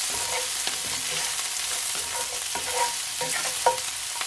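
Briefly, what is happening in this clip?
Diced onion and ginger sizzling in oil in a skillet, a steady hiss, while a wooden spatula stirs them, scraping and tapping against the pan.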